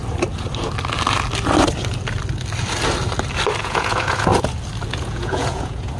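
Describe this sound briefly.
Elephant biting and chewing a hard fruit.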